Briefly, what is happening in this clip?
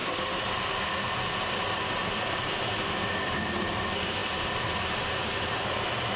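Steady rush of air streaming past the canopy of a Swift aerobatic glider in flight, heard inside the cockpit, with a faint hum of several steady tones in it.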